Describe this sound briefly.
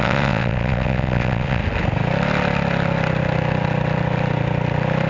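Small race car's engine heard onboard, running hard in a heat race.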